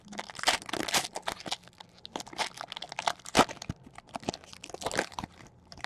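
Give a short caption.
Foil wrapper of a Donruss football card pack being torn open and crinkled by hand.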